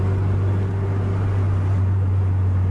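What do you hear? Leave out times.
Bus diesel engine running steadily at cruising speed, heard from inside the cabin, with road and tyre noise.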